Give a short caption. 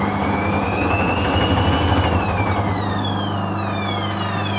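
Hoover Dynamic washing machine's drum motor whining up in pitch as the spin speeds up.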